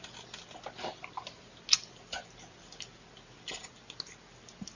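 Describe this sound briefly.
A mother cat licking and grooming with her tongue: irregular small wet clicks and smacks.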